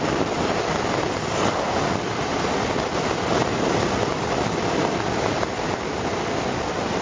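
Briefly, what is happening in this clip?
Steady wind rush over the microphone of a motorcycle's onboard camera at road speed, with the bike's engine and tyre noise underneath.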